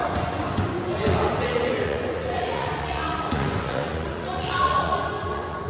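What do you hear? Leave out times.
Volleyball being struck during a rally.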